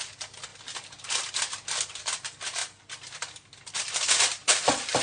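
Tinfoil crinkling and rustling under hands working a whole raw fish lying on it: a run of short, irregular crackles, with a couple of duller knocks near the end.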